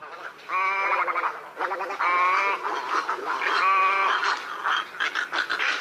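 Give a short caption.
Heron calling.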